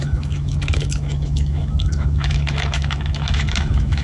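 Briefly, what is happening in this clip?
A dog crunching and chewing dry food pellets from a plastic bowl: many small, irregular crunches and clicks.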